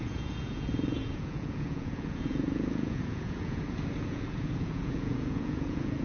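Traffic of motorcycles and scooters pulling away and crossing the railway tracks. Their small engines run steadily, swelling a few times as groups ride past.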